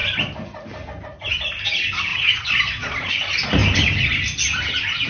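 A flock of budgerigars chattering, a dense high twittering that thins briefly about half a second in, then fills back in.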